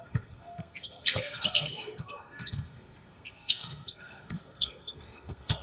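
Basketball game in play: a ball bouncing with dull thumps, sneakers giving short high squeaks, and players calling out. The loudest cluster of squeaks and shouts comes about a second in.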